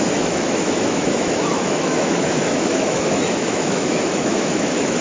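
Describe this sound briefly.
Fast-flowing mountain river rushing steadily over rocks.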